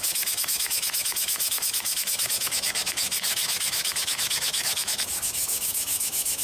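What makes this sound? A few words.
sandpaper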